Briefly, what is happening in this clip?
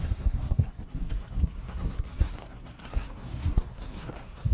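Hoofbeats of ridden horses cantering over grass pasture, heard from the saddle of one of them.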